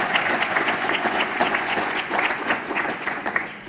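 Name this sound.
applause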